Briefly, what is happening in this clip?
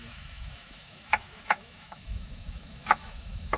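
Hammer strikes on building stone.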